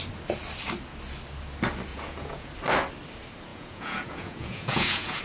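Pen strokes scratching softly on paper along a plastic ruler, with a few light taps as the ruler and pen are moved; a sharp tap a little before three seconds in is the loudest sound.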